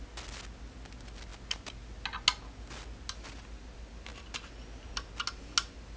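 Small metal hex key turning screws snug into a plastic 3D-printed cover on the back of a 3D printer's display board: scattered light clicks and ticks, a few at a time.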